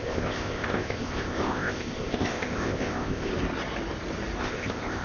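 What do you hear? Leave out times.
Ice skate blades scraping and gliding on an outdoor rink, heard through a steady rushing of wind on the microphone, with faint short scrapes.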